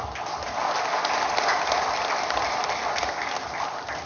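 Audience applauding, swelling over the first second and fading near the end.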